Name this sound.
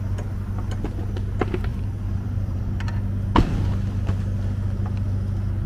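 chainsaw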